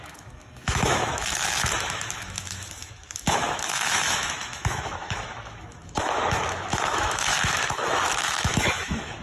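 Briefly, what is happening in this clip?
Fireworks going off on the ground one after another.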